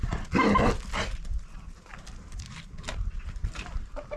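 A farm animal calls once, loudly, about half a second in, followed by scattered small clicks and knocks.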